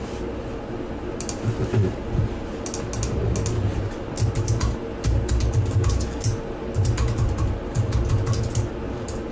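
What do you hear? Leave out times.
Computer keyboard typing: faint, irregular keystrokes.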